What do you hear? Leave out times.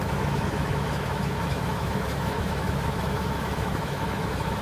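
Kubota DC-70 combine harvester running steadily, its diesel engine and threshing works going together.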